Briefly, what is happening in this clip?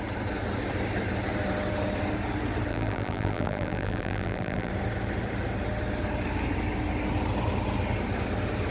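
A vehicle engine idling steadily, a low even hum with no change in speed.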